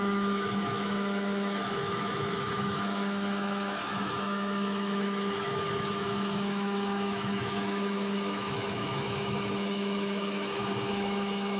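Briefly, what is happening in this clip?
CNC router spindle running steadily while its cutter engraves a 3D relief into an aluminium plate: a steady whine over the hiss of the cut.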